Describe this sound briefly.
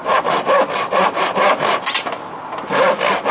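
Hand saw cutting fence-panel timber.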